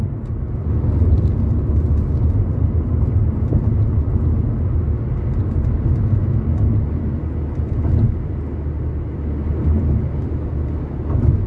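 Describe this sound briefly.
Car driving, heard from inside the cabin.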